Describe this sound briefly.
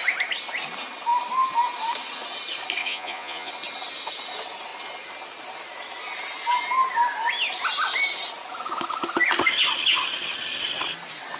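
Tropical forest ambience: insects shrill in a high steady drone that starts and stops in spells, while birds chirp and trill.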